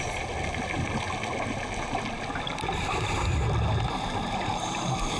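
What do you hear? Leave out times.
Underwater ambience heard through a camera housing.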